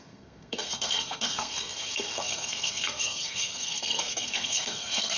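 A metal utensil stirring water in a stainless steel bowl, clinking and scraping against the metal, to dissolve salt and vinegar. It starts just under a second in.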